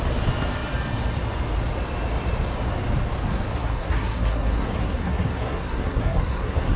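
Steady low rumble of passing traffic, with a faint high whine running through it.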